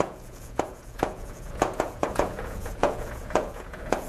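Chalk writing on a chalkboard: an uneven series of sharp taps and short scrapes as a word is written.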